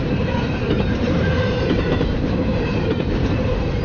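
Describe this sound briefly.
Freight train's double-stack well cars rolling past at close range: a steady loud rumble of steel wheels on rail, with a repeated clatter over the rail joints and a steady ringing hum.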